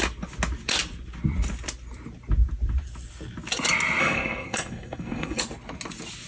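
Metal clicks and clinks of an adjustable wrench working the threaded pipe fittings on a new gas valve as they are tightened. There is a short scraping rub about three and a half seconds in.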